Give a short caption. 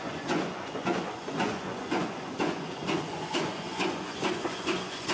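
Steam locomotive hissing steadily with steam.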